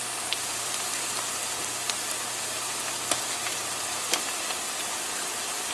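Onions, scallion and garlic sizzling steadily in hot oil in a pot, with a few light clicks of a metal spoon against the pot as tomato paste is added.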